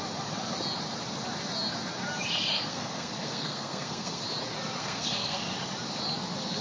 Humboldt Park Lagoon, Chicago, IL, USA - 20160718 194705
July 2016